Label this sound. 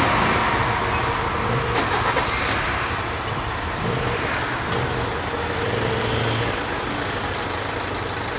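train and cars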